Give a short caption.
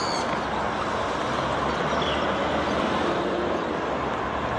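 Busy city street traffic: a steady din of passing vehicles.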